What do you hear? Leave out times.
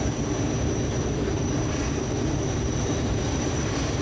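GE diesel locomotive heard from inside its cab, its engine working under load while climbing a grade, with a deep steady rumble.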